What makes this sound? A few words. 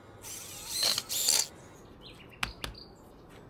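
chainsaw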